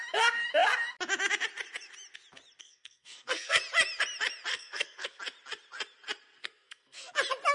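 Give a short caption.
Human laughter in long runs of rapid, repeated ha-ha bursts, in three stretches with short gaps between.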